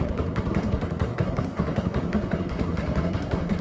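Boat engine running steadily, a fast, even pulse of firing strokes.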